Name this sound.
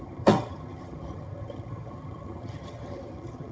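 trading cards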